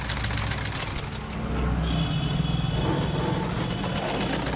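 Sewing machine stitching at speed, the needle and feed clattering rapidly. Partway through, the sound shifts from a foot-treadle sewing machine to an industrial sewing machine driven by an electric motor, with a louder steady motor hum.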